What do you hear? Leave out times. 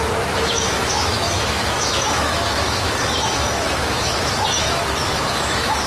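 Birds chirping and calling over steady outdoor background noise.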